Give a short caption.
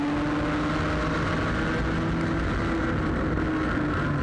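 Front-wheel-drive sport compact race car's engine heard from on board under racing load, loud and steady.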